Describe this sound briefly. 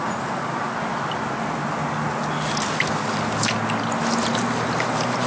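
Water swishing and sloshing in a plastic gold pan as it is swirled and dipped in a tub of water to wash sediment over the riffles.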